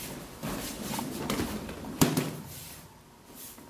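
Two people grappling on a training mat: scuffing and rustling of uniforms and bare feet, with a few knocks and one sharp thud about two seconds in as they go down to the mat.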